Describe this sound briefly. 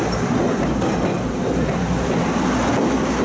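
Diesel multiple-unit train of Taiwan's Pingxi Line passing at close range: its diesel engines run steadily under the continuous noise of its wheels on the rails.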